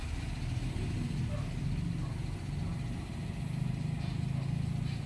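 An engine idling: a steady low rumble that swells a little midway.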